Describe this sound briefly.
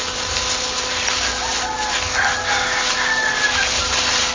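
Thin disposable plastic gloves crinkling and rustling against hair as hair dye is worked through it: a steady rustle with small crackles.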